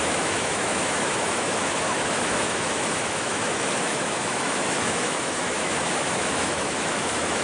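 Whitewater rapids rushing steadily: a loud, even wash of turbulent river water.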